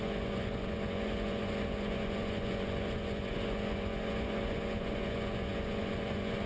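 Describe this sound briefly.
BMW M5 F10's 4.4-litre twin-turbo V8 under full throttle near 300 km/h. It holds a steady high note in fifth gear.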